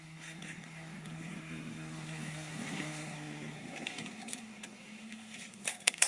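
A motor engine hum that grows louder through the middle and then fades. Near the end comes a quick series of about six sharp snips as scissors trim coconut-leaf strips.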